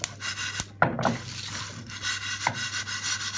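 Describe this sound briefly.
A spatula stirring whole spices (coriander seeds, cumin, mustard seeds, cinnamon sticks, bay leaves, dried red chillies) as they dry-roast in a pan on a low flame.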